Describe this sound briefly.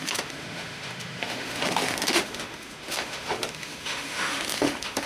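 Plastic wrapping film and cardboard packaging crinkling and rustling in irregular crackles as a new radiator is unwrapped by hand from its box.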